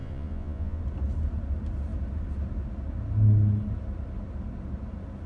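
Low, steady rumble of a 2017 Toyota Corolla's four-cylinder engine running, heard from inside the cabin. A brief, louder low hum swells and fades about three and a half seconds in.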